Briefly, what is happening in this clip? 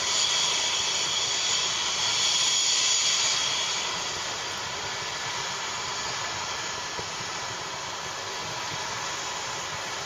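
Helicopter turbine engine running on the ground: a steady high-pitched whine over a rushing hiss.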